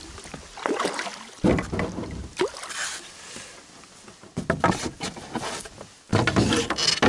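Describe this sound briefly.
Canoe paddle strokes in lake water: irregular splashing and dripping as the paddle dips and pulls.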